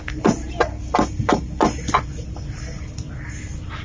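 Quick, sharp chopping strokes of a hand-held cutting tool into a wooden bed-frame rail as it is shaped by hand. About ten knocks come in the first two seconds, then they stop.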